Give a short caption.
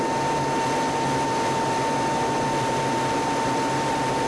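Single-engine propeller airplane's piston engine and propeller running steadily, heard loud from inside the cockpit, with a constant high whine over the drone.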